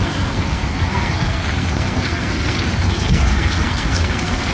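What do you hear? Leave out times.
Water trickling steadily into a small garden pond from its rockery, with a few clicks along the way.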